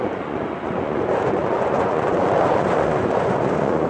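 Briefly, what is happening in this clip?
Airbus A380's four Rolls-Royce Trent 900 jet engines at take-off thrust as the airliner lifts off and climbs away.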